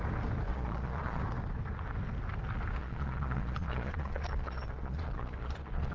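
Wind buffeting the microphone of a camera riding on a mountain bike at speed, with tyre noise on the dirt trail and sharp clicks and rattles from the bike that become more frequent in the second half.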